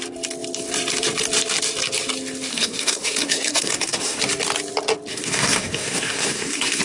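Scissors snipping along the edge of a padded paper mailer in a quick string of cuts, then the envelope rustling and crinkling as it is lifted and handled, about four and a half seconds in.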